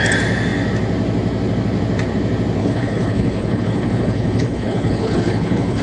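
Steady rain falling, an even hiss with a low, constant rumble underneath and a couple of faint ticks.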